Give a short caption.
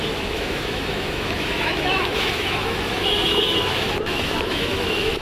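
Steady low hum of a running vehicle engine under a constant wash of heavy rain and running floodwater on a waterlogged road.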